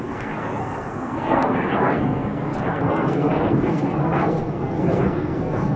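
Military plane flying overhead: a steady rushing engine noise that swells about one and a half seconds in and stays loud.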